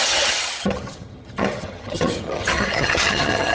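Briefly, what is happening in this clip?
Power tools whirring in short bursts as bolts under the car are run out, mixed with clanks and rattles of hand tools and metal parts.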